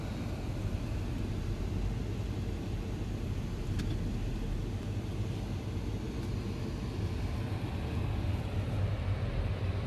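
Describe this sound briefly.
Steady low rumble of outdoor background noise.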